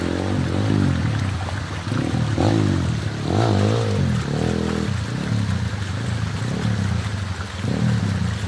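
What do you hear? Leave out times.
Enduro dirt bike engine revving up and down again and again as the bike climbs through a shallow rocky stream, over splashing, rushing water.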